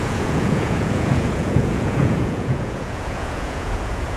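Ocean surf washing up a sand beach, a steady rushing noise that eases slightly after the first couple of seconds.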